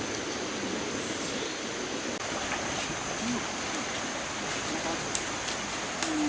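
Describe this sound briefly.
Steady rush of a flowing river.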